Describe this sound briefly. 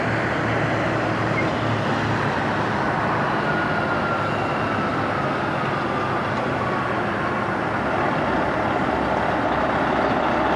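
Freightliner semi-trucks' diesel engines running as the tractor-trailers pull slowly through the lot, with a whine that slowly rises and falls in pitch.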